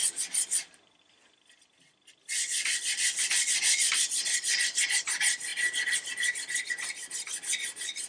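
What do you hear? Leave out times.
A hand-held pad scrubbing back and forth along a wooden rifle stock in quick scratchy strokes, stripping off varnish softened by paint stripper.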